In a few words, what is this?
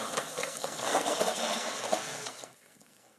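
ride-on trike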